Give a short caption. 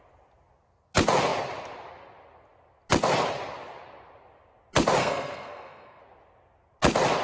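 Gunshots.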